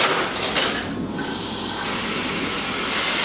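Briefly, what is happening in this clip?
Air rushing through a vacuum tube lifter as it grips and lifts a plastic crate: a steady hiss, broken by several brief dips, with a few light clicks.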